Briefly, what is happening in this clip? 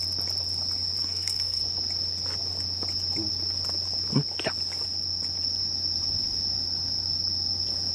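Night insects trilling steadily at one high pitch, with a low steady hum underneath and a few faint clicks.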